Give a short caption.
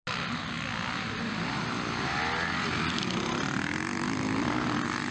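Several motocross dirt bikes racing past, their engines revving up and down in overlapping rising and falling pitches as riders work the throttle through the turns.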